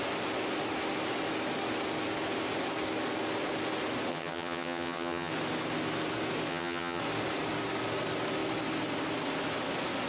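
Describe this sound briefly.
PET bottle washing line running: a steady, even rush of machinery and churning water with a low motor hum underneath, unchanging throughout.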